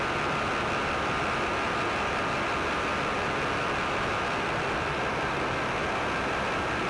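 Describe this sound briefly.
Paramotor engine and propeller running steadily in flight. It is loud and unchanging, a dense rush of noise with a thin steady whine on top.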